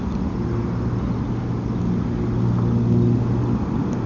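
Distant diesel locomotive approaching, its engine a steady low drone, with one brief sharp click near the start.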